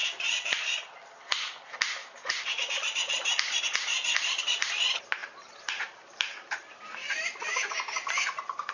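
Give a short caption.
A kitchen knife chopping and slicing on a plastic cutting board, cutting through chillies, carrot and cucumber in quick, irregular taps. Bird calls come and go in the background.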